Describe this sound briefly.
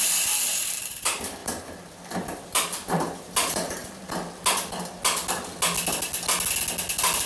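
Mountain bike drivetrain turned by hand on a work stand: the chain runs over the cassette and rear derailleur while the rear hub's freehub buzzes with fast ratchet clicks, working in freshly applied chain lube.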